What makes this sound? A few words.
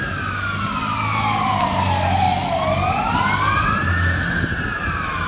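siren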